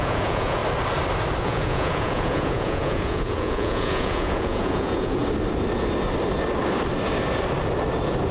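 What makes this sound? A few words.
jet engine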